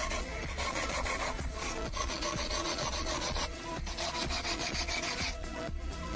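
Hand-sanding the stem of a coconut-shell wine glass: an abrasive sheet wrapped round a small tube rasps back and forth over the shell in several strokes, with short pauses between them.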